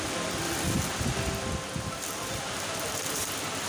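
Cloth rustling as a cotton panjabi is handled and unfolded, with a few soft knocks about a second in, over steady background noise.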